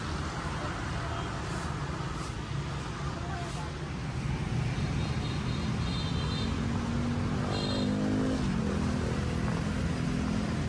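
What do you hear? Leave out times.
Steady road-traffic rumble.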